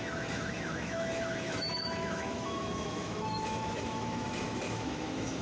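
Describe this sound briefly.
JR 205-series electric commuter train moving out along the platform and gathering speed.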